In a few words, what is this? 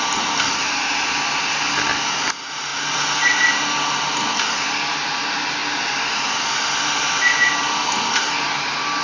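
IPL machine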